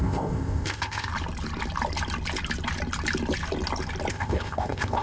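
Water glugging and splashing as a large upturned water bottle empties through a plastic funnel, starting about half a second in.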